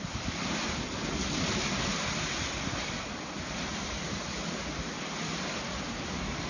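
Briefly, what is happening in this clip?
Heavy high-tide surf breaking and washing up over the bottom steps of a stairway: a continuous rush of churning foam that surges louder with each incoming wave. Wind buffets the microphone throughout.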